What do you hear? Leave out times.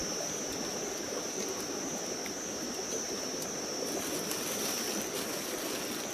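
An insect's steady high-pitched trill over the even rush of a stream, with a few faint clicks now and then.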